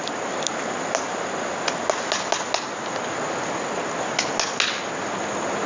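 A steady high insect drone with about a dozen sharp clicks or snaps, coming in three clusters: two near the start, several in the middle, and three close together near the end.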